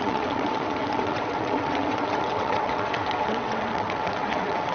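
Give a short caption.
Model railroad freight cars rolling past on the layout track: a steady rattle of small wheels on rail, with rapid light clicks throughout.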